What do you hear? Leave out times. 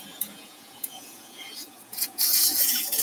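Steel surgical instruments clicking and snipping in quick, separate strokes.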